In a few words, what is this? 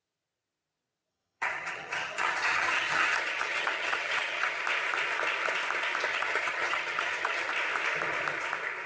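applause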